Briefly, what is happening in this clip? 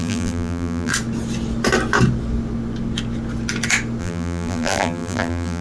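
Plastic clicks and light knocks as a small travel router with a USB modem plugged in is handled and set down on a wooden table.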